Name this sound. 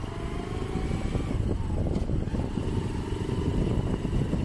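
motorcycle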